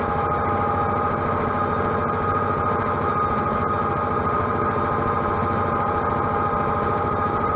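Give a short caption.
John Deere utility tractor's diesel engine running steadily while cutting tall grass.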